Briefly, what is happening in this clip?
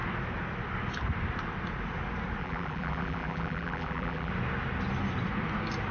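Steady low rumble and hiss of a car's interior, even in level throughout.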